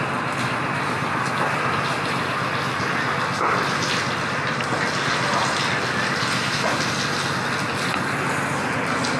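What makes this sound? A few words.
background noise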